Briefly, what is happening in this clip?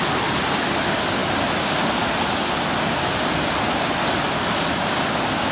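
Swollen, muddy river in flood rushing and churning in big standing waves: a loud, steady rushing noise.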